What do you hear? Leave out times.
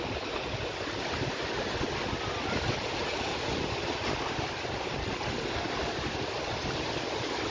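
Surf washing steadily onto the beach, with wind buffeting the microphone as an uneven low rumble.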